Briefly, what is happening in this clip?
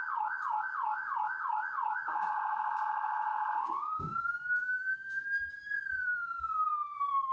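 Recorded police siren played from a Bluetooth speaker.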